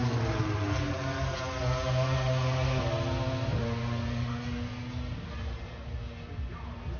Silverstone Circuit, Towcester, UK - british motorcycle grand prix 2019 ... moto grand prix ... fp1 ...
british motorcycle grand prix 2019 ... moto grand prix ... free practice one ... some commentary ... lavalier mics clipped to bag ... background noise ... the disco in the entertainment zone ...
East Midlands, England, UK, 23 August 2019, 09:55